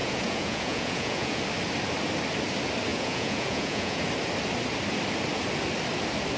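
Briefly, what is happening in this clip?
Fast-flowing irrigation canal water rushing steadily, a loud, even noise that does not change.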